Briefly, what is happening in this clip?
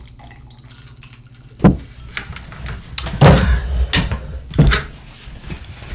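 Tableware being handled on a table: a few sharp knocks and clatter of plates and a cup, with rustling.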